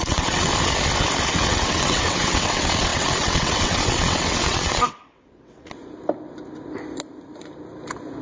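Impact wrench hammering for about five seconds, driving the forcing screw of a crankshaft pulley puller to draw the press-fit pulley off, then cutting off abruptly. A few light clicks and knocks follow.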